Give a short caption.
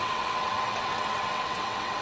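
Electric heat gun running steadily: an even fan-and-air hiss with a constant whine.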